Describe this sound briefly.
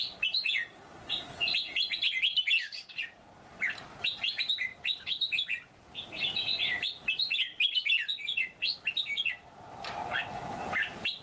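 Young red-whiskered bulbul singing: short, bright, chattering phrases one after another with brief pauses between them.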